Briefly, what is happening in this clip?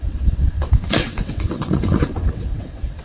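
Uneven low rumble of outdoor background noise.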